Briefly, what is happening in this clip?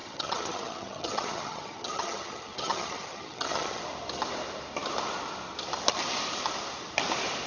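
Badminton rackets striking a shuttlecock in a long rally.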